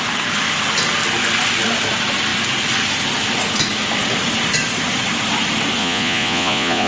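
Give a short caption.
Brown cooking liquid poured from a steel saucepan onto seared beef ribs in a hot pot, sizzling and bubbling steadily. A few light clicks of metal against the pot are heard along the way.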